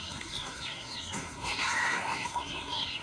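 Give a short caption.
Chickens clucking and chirping.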